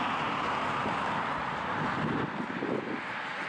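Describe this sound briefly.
Southwest Airlines Boeing 737's jet engines on final approach, a steady rumble and whine that grows louder as the plane nears.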